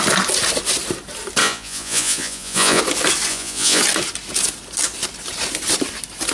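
Thin foam packing wrap crinkling and rustling in irregular bursts as a part is lifted out of a cardboard box and unwrapped.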